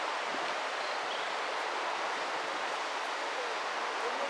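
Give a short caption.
Steady wind noise with leaves rustling, an even hiss with no distinct events.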